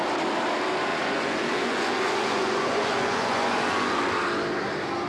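A field of dirt-track stock cars racing in a pack, their engines running together in one steady, loud drone.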